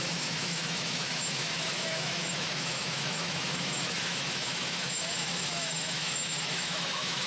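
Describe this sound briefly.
Helicopter turbine engines running steadily: an even, unchanging engine noise with no build-up or let-down, under faint, indistinct voices.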